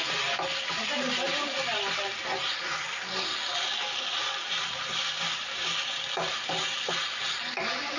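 Prawns sizzling as they fry in a black wok while a steel spatula stirs them. Several sharp clicks of the spatula against the pan come in the last few seconds.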